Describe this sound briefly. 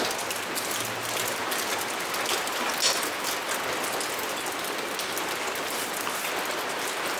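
Steady rain falling, a dense crackling patter with scattered sharp clicks on top.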